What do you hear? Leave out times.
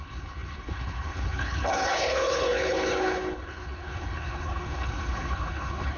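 Diesel freight locomotive's multi-chime air horn sounding seven blasts, long and short, each louder than the last as the train approaches, over a steadily rising rumble.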